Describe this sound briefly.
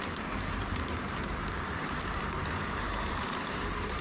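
HO scale model trains running on KATO Unitrack sectional track, a steady mechanical whirr with many fine wheel clicks over the rail joints.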